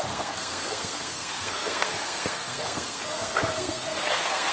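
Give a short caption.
Polar bear swimming and splashing in a pool.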